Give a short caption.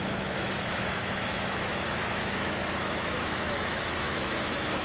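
An engine running steadily, an even dense noise with a constant low hum under it.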